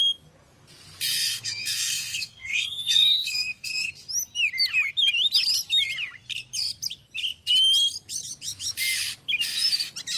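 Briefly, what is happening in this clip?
A chorus of birds calling: quick rising and falling chirps and whistles, many overlapping.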